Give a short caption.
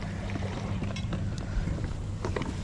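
Plastic tackle boxes clicking and rustling as they are rummaged in a fabric shoulder bag.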